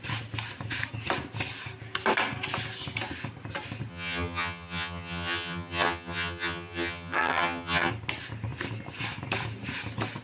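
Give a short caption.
Wooden spatula scraping and knocking against a pan in repeated stirring strokes.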